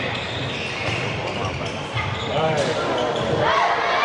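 A handball being dribbled on an indoor court floor during play, with players' voices calling out over it.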